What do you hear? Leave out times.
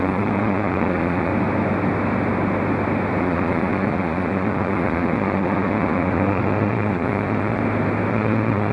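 Steady diesel rumble of a first-generation diesel multiple unit approaching along the tracks.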